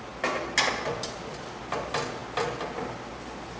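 Small metal clicks and scrapes of screws being fitted and hand-tightened into the sheet-metal igniter housing of a propane smoker, in several short separate strokes.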